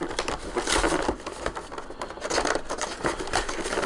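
Cardboard Pokémon card collection box being handled and worked open: irregular scraping and rustling of the cardboard and its plastic window, with a few knocks, the loudest near the end.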